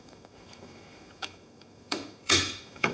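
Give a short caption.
A handful of sharp clicks and taps from a handle and its fittings being handled and fitted onto the top of a transducer pole, spread out.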